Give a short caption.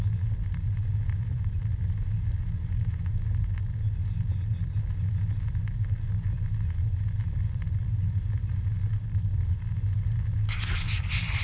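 Car driving on a wet road, heard inside the cabin as a steady low rumble of engine and tyres.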